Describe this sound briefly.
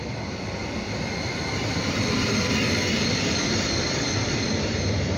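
Stadler FLIRT3 electric multiple unit pulling into the platform as it slows to terminate. Its wheel and motor noise.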